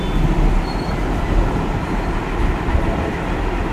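Street traffic noise: a steady low rumble with a hiss over it.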